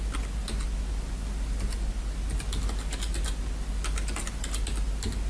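Computer keyboard keys clicking as a word is typed, in irregular little runs of keystrokes with short pauses between them.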